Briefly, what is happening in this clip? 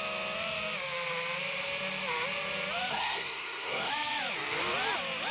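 A 5-inch FPV quadcopter's brushless motors and 5x4.3x3 tri-blade propellers whine over a steady hiss, as heard from the drone itself.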